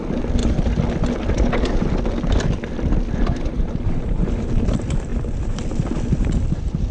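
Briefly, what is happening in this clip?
Mountain bike descending a rough dirt singletrack at speed: wind rushing over the microphone, tyres rolling over dirt and roots, and the bike rattling over bumps with frequent sharp clicks.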